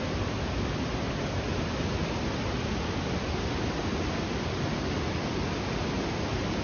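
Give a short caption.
Waterfall on the Krka River, white water pouring over rocky ledges in a steady, even rush.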